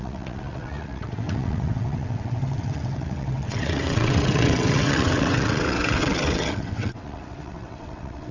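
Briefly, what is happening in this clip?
Electric ice shaver running.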